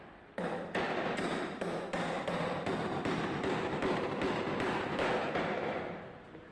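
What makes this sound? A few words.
hammer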